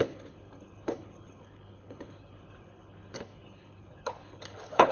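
A few sharp clicks and taps of a screwdriver working the screws of a refrigerator's plastic drip tray, then a louder clatter of plastic near the end as the tray comes off.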